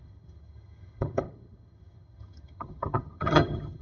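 Steel balance shaft and other metal engine parts being set down and handled on a wooden workbench: a single knock about a second in, then a quick run of clunks and clicks near the end, the loudest among them.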